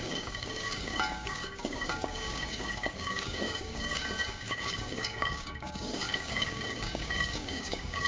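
Cocoa beans being stirred as they dry-roast in a pot: a dense, continuous rattle of many small clicks and scrapes as the beans are turned against the pot.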